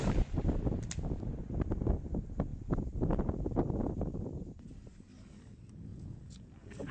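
Sharp cracks from a small firework rocket bursting overhead, about a second and a second in, over a low rumble of wind buffeting the microphone.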